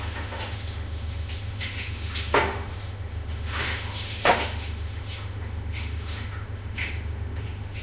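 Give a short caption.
Water splashing and sloshing as a white plastic bucket of water is poured into a toilet bowl, with a few sudden knocks from the bucket and the handling. A steady low hum runs underneath.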